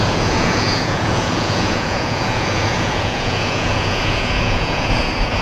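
BAE Hawk Mk.51A jet trainers' Adour turbofan engines running as the jets roll out along the runway after landing: a steady jet rumble with a thin high whine over it.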